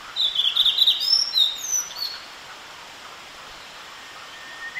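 Male blue-and-white flycatcher singing: a phrase of clear, high notes with quick slurs about half a second in, lasting about two seconds, then a short rising phrase near the end.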